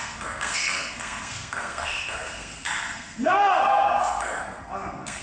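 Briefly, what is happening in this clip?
Table tennis rally: the ball clicking off the paddles and the table in quick succession.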